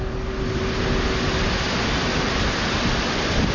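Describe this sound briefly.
Fine gravel pouring in a continuous stream off the back of a raised end dump trailer over its swung-open tailgate: a steady rushing hiss, with wind rumbling on the microphone.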